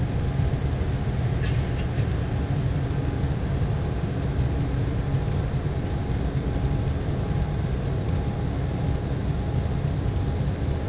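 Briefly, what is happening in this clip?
Steady low roar inside the cabin of an Embraer 190 airliner over the wing, from its GE CF34-10E turbofan engines and the rushing air, just after takeoff. Faint steady hums from the engines slowly swell and fade.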